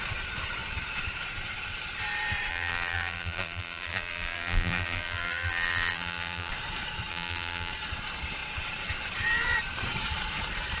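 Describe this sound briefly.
Kuberg Ranger 14 kW electric off-road motorbike ridden fast over a bumpy dirt trail.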